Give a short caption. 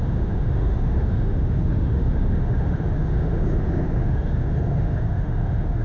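Road traffic and a scooter engine at crawling speed, picked up by a camera mounted on the scooter: a loud, steady low rumble.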